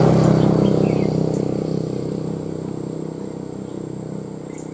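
Engine of a passing motor vehicle, loudest at the start and fading steadily as it moves away, with a few faint bird chirps in the first second or so.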